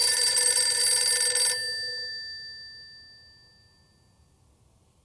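A red rotary-dial telephone's bell rings once for about two seconds. The ring stops abruptly and the bell tones hang on, dying away over the next couple of seconds.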